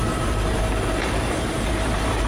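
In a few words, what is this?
jet engine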